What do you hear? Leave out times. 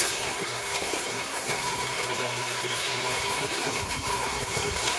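Wind rushing over a bike-mounted microphone while a bicycle rolls along a paved path, with small clicks and rattles from the tyres and frame.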